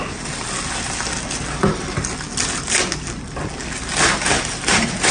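Scissors snipping through plastic bubble-wrap packaging, the plastic crinkling and rustling. The sound comes as a few short, separate cuts and crinkles, irregularly spaced.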